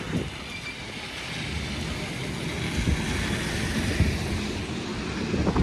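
Passing city street traffic: a steady low rumble with a hiss that swells and fades over the middle few seconds.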